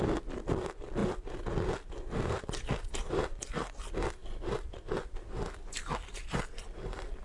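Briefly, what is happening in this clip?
A person eating close to a clip-on microphone.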